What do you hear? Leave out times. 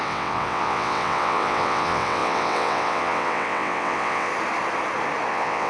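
Jet engines of a Boeing 737 airliner as it rolls out along the runway just after touchdown.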